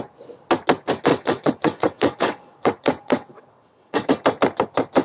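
Vegetable cleaver chopping through an onion onto a plastic cutting board: quick runs of chops, about five a second, with short pauses between runs.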